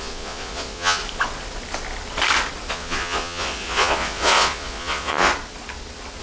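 Clear plastic blister packs being handled on a table: a few short plastic crackles and clicks, the sharpest about five seconds in.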